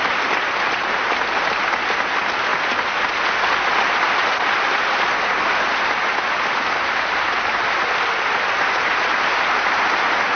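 Large concert-hall audience applauding steadily.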